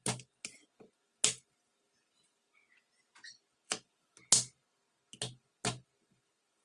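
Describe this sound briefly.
A cleaver chopping garlic cloves on a wooden cutting board: single sharp knocks at uneven intervals, some in quick pairs.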